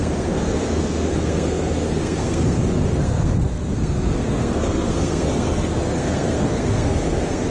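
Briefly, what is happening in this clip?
Ocean surf with wind buffeting the microphone, a steady rushing wash.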